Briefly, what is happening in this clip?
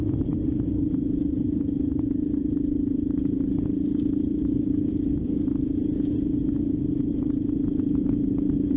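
Trail motorcycle engine running steadily while riding along a rough dirt track, its note wavering only slightly.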